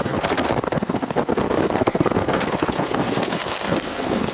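Wind buffeting the microphone hard as a water-coaster boat descends the track at speed toward the water, a dense rushing noise with rapid crackles.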